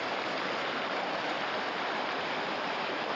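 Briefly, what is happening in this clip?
Small stream running steadily over rocks, a constant rushing of water.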